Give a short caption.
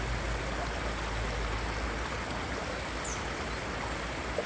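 Forest stream running in a steady rush of flowing water, with a few faint high bird chirps.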